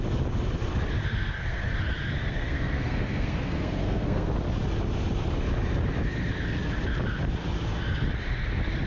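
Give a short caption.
Onboard sound of a rental kart's Honda GX390 single-cylinder four-stroke engine running hard, its revs rising and falling.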